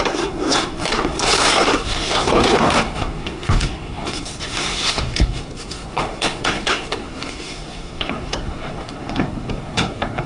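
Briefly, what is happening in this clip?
Clicks, taps and knocks of a paper pianola roll and its cardboard box being handled and the roll being fitted into the player piano's spool box.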